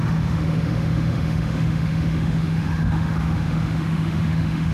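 A steady low motor hum, with a single faint knock about three seconds in.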